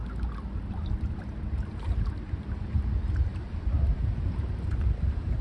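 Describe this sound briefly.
Wind buffeting the microphone in gusts, a low rumble over the noise of choppy lake water.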